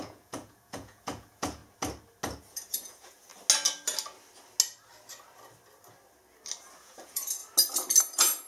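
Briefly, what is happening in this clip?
Metal parts and tools knocking and clinking as the motor on a milling machine is shifted on its mount to bring its pulley into line.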